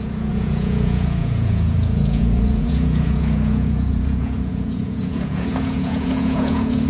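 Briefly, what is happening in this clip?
Water spraying from a hose spray nozzle onto a car's windshield and bodywork, with a low hum underneath.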